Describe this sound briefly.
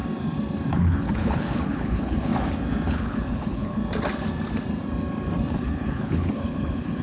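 A boat's motor running steadily with a faint even whine, while a netted lobster pot is handled, giving scattered short knocks and clatters.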